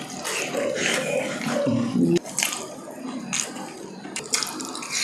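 Close-up eating sounds of saucy pork ribs eaten by hand: irregular wet chewing, lip-smacking and sucking on the bones.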